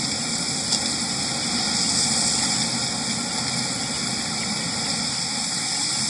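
Steady rushing outdoor ambience of wind and running water from a TV drama's soundtrack, heard through the television's speaker. A faint click about half a second in.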